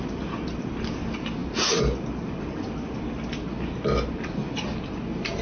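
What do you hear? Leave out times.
A man burping several times while eating a large amount of rice.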